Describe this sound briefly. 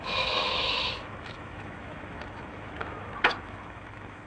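Quill pen scratching on paper as a man writes.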